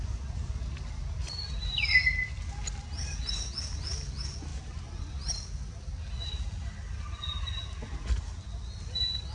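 Birds chirping in short high notes that fall in pitch, several in quick runs of three or four, with one louder, lower falling call about two seconds in, over a steady low rumble.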